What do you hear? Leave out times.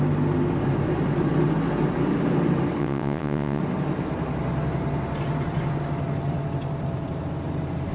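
Nissan Diesel KL-UA452KAN city bus heard from on board while driving.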